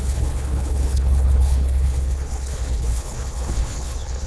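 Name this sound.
background rumble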